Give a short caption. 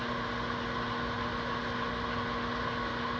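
Microwave oven running: a steady, unchanging hum with a constant low buzzing tone under a noisy whir.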